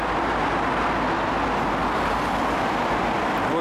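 Riding noise from a Yamaha XT1200Z Super Tenere motorcycle under way: a loud, steady rush of wind and engine running.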